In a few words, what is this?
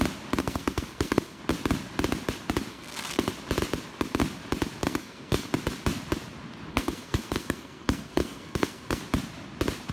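fireworks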